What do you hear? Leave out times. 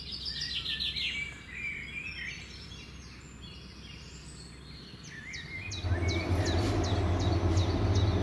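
Birds chirping again and again over a faint steady background noise.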